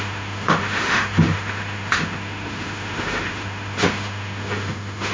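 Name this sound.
foam sheet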